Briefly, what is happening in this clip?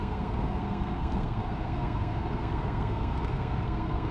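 John Deere 6155R tractor's 6.8-litre six-cylinder diesel engine running steadily, with a steady whine above the engine note and a few short high chirps.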